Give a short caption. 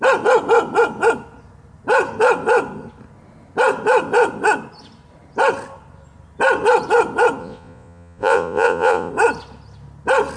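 A dog barking over and over, in quick runs of two to four barks with short pauses between.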